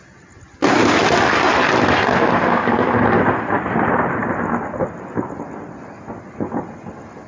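Thunder from a nearby lightning strike: a sudden loud crack about half a second in, crackling and then rolling away in rumbles over several seconds.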